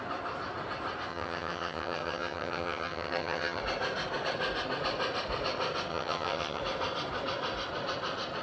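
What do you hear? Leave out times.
Model train running on layout track: a steam locomotive pulling passenger cars, its wheels clicking rapidly and evenly over the rails.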